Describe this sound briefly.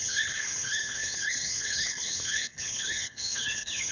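Toucan calling.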